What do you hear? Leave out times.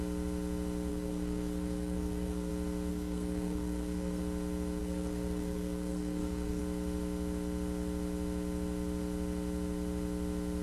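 Steady electrical hum, several constant pitches held unchanging over a faint even hiss.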